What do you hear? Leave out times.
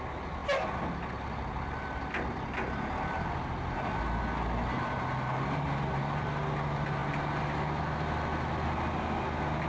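Caterpillar 3126 diesel engine of a 1998 Ford LT8501 crane truck running as the truck drives and turns, its pitch stepping up and down with throttle and gear changes. A few sharp clicks or knocks and a faint repeating beep are heard over it.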